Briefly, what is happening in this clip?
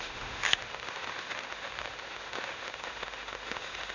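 Light rain pattering with scattered taps and clicks.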